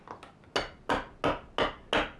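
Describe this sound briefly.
Hatchet chopping into a raw birch blank held upright on a wooden chopping stump, roughing out the shape of a kuksa.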